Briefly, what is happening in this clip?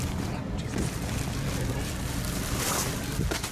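Handheld phone-microphone handling noise: scattered rustles and sharp knocks over a steady background hum.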